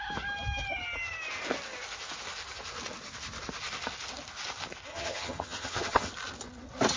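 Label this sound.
rooster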